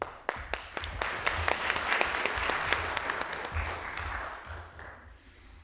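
Audience applauding: a few scattered claps at first, filling out into steady applause within about two seconds, then dying away near the end.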